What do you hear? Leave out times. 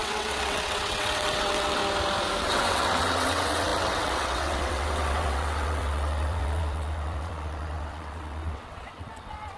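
Parade vehicles give a string of short horn toots.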